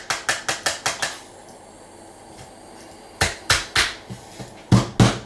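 Hard plastic trading-card cases clicking against each other in a quick run of about seven clicks a second, then, after a pause of about two seconds, a few more clicks and a run of louder knocks near the end as a case is tapped against the table.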